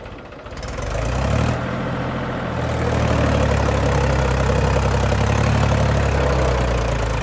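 Mahindra tractor's diesel engine revving up about half a second in and held at high revs under load as it strains to climb out of deep sand where it is stuck, easing slightly near the end.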